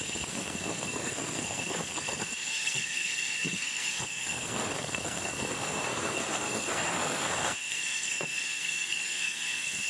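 Vertical band saw running with a steady high whine while its blade cuts through a log. The cutting comes in three spells of a few seconds each: at the start, in the middle and near the end.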